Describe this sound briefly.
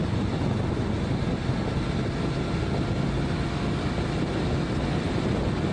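Honda CTX700N parallel-twin motorcycle engine running under way, with steady wind noise rushing over the handlebar-mounted action camera's microphone as the bike speeds up from about 20 to 35 mph.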